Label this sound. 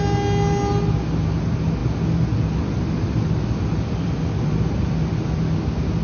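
train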